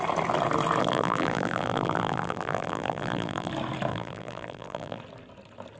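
Herbal tea poured in a thin stream from a steel vessel into a glass tumbler, splashing as the glass fills; the pour fades out about five seconds in.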